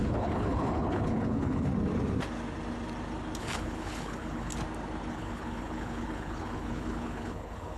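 A vehicle running, heard from inside the van as a low rumble. About two and a half seconds in it drops off sharply to a quieter steady hum with a few faint clicks.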